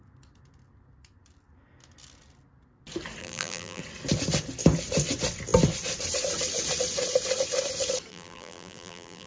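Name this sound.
rice washing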